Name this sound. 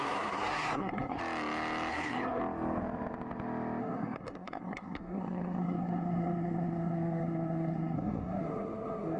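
car engine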